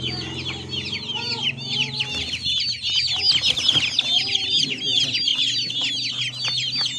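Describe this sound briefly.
Broiler and aseel chicks about a week and a half old peeping continuously, a dense chorus of short, high, falling calls.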